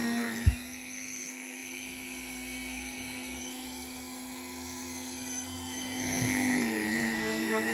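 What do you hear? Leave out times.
Hand-held rotary tool running at high speed, grinding the cast aluminium ports of a Mercedes M110 cylinder head. It gives a steady whine that dips briefly in pitch a few times as the bit is pressed into the metal.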